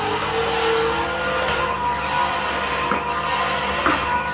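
Vertical slow juicer running steadily as watermelon chunks are pushed into its feed chute, with a few short knocks about three and four seconds in and again at the end.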